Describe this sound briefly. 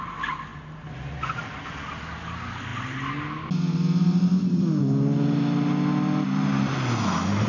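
Rally cars driven hard on a circuit: engines revving up and falling away through gear changes.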